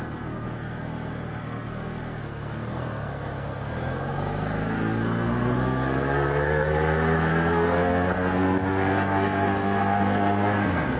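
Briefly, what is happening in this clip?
Kawasaki Z1000's inline-four engine through an aftermarket 4-into-1 exhaust, heard from on the moving bike.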